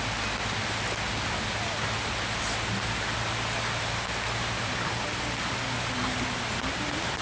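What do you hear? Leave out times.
Steady rain hiss with scattered sharp ticks.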